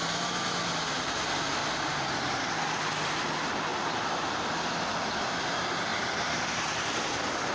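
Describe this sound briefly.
Street traffic: an articulated city bus driving off and cars passing close by. It is a steady wash of engine and tyre noise that swells a couple of times as vehicles go past.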